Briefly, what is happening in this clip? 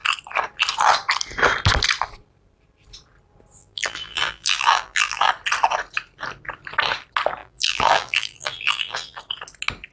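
Close-miked mouth sounds of a man eating egg biryani by hand: chewing and lip-smacking in runs of quick clicks.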